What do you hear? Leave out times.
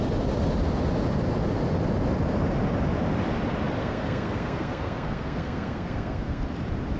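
Sea surf washing onto a beach, with wind buffeting the microphone.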